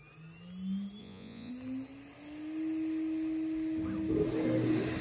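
A PwnCNC router spindle on a CNC machine spinning up, its whine rising in pitch over about three seconds and then holding steady at speed. A brief, louder rough noise comes about four seconds in.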